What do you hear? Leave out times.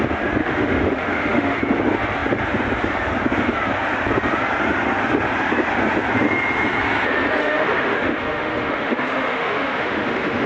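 Bulldozers' diesel engines running in a steady, noisy din while they cut a firebreak through a burning wheat field.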